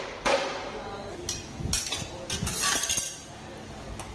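Heavy cleaver chopping into a large fish on a wooden chopping block: a sharp knock about half a second in, then several lighter knocks and scraping of the blade over the next couple of seconds.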